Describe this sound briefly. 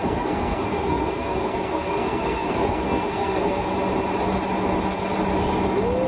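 Cable-car basket's pulley wheels rolling along the overhead steel cable: a steady rolling hum with a few held tones.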